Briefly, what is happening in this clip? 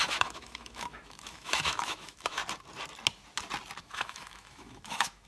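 Freshly made borax sequin slime being peeled off a paper plate by hand, giving bursts of sticky tearing and crinkling as the plate flexes.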